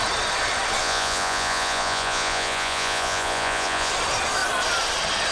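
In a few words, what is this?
ambient noise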